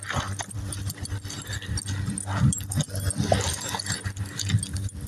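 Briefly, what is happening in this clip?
Footsteps crunching irregularly on a pebble-and-sand beach, with a steady low hum underneath.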